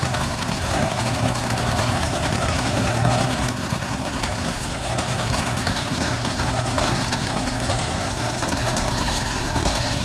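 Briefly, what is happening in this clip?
Massey Ferguson 825 tractor engine running steadily while it drives an IH sickle-bar mower, whose reciprocating knife clatters as it cuts standing grass.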